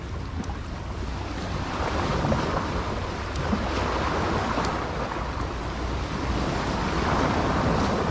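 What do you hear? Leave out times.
Small waves washing against a rocky, oyster-covered shoreline, with wind buffeting the microphone as a low rumble.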